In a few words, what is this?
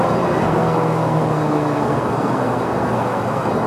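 traffic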